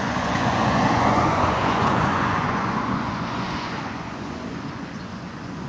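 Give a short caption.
A car passing by.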